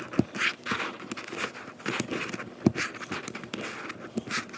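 Buckyballs neodymium magnet spheres clicking and snapping together as fingers pull them off a strand and pinch them into a nine-ball triangle. There are many small irregular clicks mixed with scratchy handling noise.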